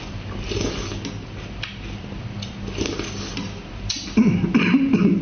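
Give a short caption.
Close-up eating sounds.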